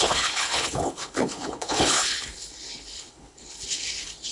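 Sheets of patterned designer paper rustling and sliding against each other as they are handled and turned over, with a couple of sharper crinkles about two seconds in, then only faint handling.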